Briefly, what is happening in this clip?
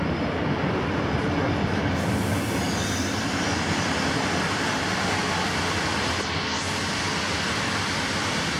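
A PKP Intercity EU160 Griffin electric locomotive and its passenger coaches arriving alongside the platform.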